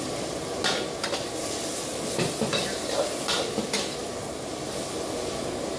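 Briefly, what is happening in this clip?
Pork sizzling in a wok while a metal wok ladle stirs it, scraping and clinking against the pan at irregular intervals.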